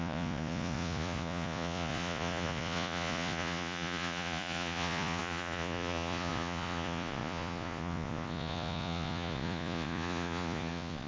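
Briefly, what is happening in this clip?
Rolls-Royce Trent 7000 jet engines of an Airbus A330neo at takeoff thrust, a loud rumble and hiss through the takeoff roll, liftoff and climb-out.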